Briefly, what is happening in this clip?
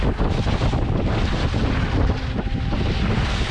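Wind buffeting the microphone: a loud, steady rush with a heavy low rumble.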